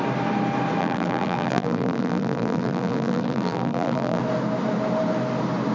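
Steady droning background noise with faint whining tones that shift in pitch, and a single sharp click just under two seconds in.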